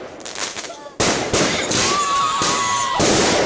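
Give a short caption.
Consumer fireworks going off in quick succession: a rapid string of sharp bangs and crackles as rockets launch and burst.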